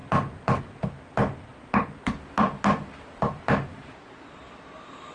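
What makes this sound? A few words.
mallet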